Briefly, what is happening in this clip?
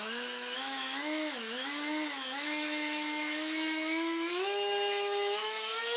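Emax RS2306 2750kV brushless motor spinning a 6x4 two-blade propeller under bench throttle, giving a whine with many overtones.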